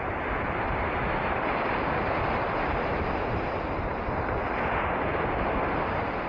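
Sea waves washing onto the shore: a steady rush of surf that swells twice, about one and a half seconds in and again about four and a half seconds in.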